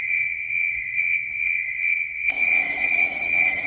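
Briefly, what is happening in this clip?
Crickets chirping in a steady, evenly pulsed night chorus.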